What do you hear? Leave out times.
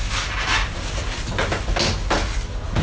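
Large cardboard soundbar box being handled and opened: cardboard flaps and packing rustling and scraping, with scattered knocks.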